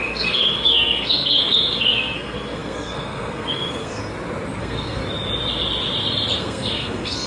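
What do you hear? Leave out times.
Birds chirping in three spells of rapid high chirps, over a steady background hiss.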